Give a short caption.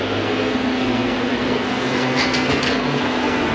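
Cabin noise of a VMZ-100 trolleybus under way: a steady hum from its electric drive over tyre and road rumble.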